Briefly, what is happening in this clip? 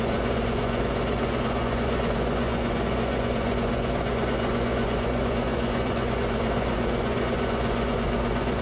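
Technicolor 810 8mm film-loop cartridge projector running, a steady mechanical drone that does not change.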